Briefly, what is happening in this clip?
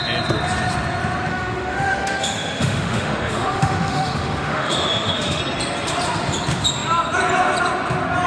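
Volleyball being served, hit and bounced on a hard gym court, with many short impacts amid the chatter of players and spectators in a large echoing hall. Several short high-pitched squeaks come at intervals.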